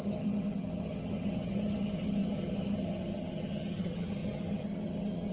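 Tigercat 1075B forwarder's diesel engine and hydraulics running steadily while the crane works, heard inside the cab: a constant drone with a higher whine above it.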